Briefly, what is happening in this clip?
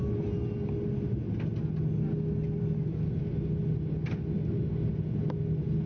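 Cabin drone of an Airbus A340-600 taxiing, its four Rolls-Royce Trent 500 engines at low thrust: a steady low hum with a steady higher tone above it, unchanging in level.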